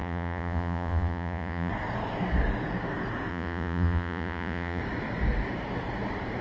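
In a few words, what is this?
car subwoofer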